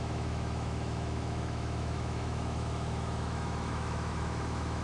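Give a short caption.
Single-engine light plane's engine and propeller running steadily at cruise, heard from inside the cabin as a constant, even hum.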